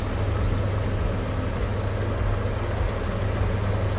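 Steady low rumble with a faint hiss from pots steaming and cooking on a kitchen hob.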